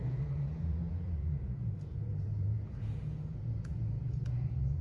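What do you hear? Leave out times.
Steady low rumble under scattered light clicks and knocks as the plastic casing and circuit board of a Bluetooth speaker are handled.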